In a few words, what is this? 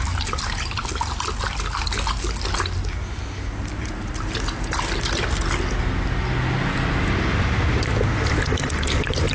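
squishy toy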